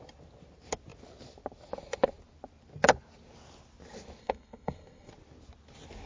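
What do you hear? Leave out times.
Scattered clicks, knocks and rustles of a collapsible camping table being assembled: the polyester tabletop and its rods being slid and pressed into the frame's supports.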